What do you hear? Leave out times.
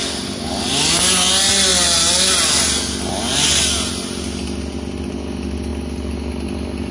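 Chainsaw running.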